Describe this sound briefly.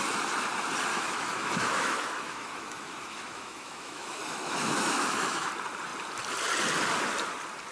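Coloured pencil scratching on paper as an area is shaded in: a dry hiss that swells and fades with each run of strokes.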